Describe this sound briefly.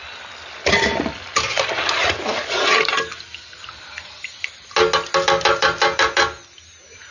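Oil sizzling around potato slices deep-frying in a pot, a steady hiss that slowly fades.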